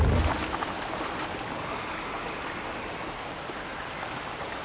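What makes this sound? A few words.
mountain bike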